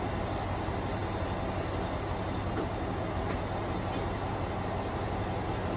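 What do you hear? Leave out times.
Heisei Chikuho Railway 400-series diesel railcar standing with its engine idling, a steady low hum heard inside the passenger cabin, with a few faint clicks.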